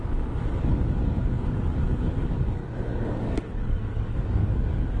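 Kawasaki Ninja ZX-10R's inline-four engine running at low revs as the bike rolls along slowly, under a heavy rumble of wind on the microphone. A single sharp click comes a little past the middle.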